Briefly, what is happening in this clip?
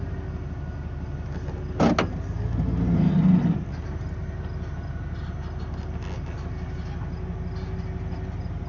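Chevrolet Silverado 2500's 8.1-litre Vortec V8 idling steadily, heard from inside the cab, running on new coils, plugs and wires that the owner judges to have cured its misfire.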